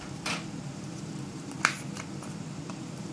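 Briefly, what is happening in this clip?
Samsung Galaxy S4's plastic back cover being pried off and its battery handled, to reset the phone after it died: scattered sharp plastic clicks and snaps.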